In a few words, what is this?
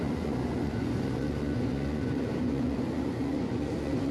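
train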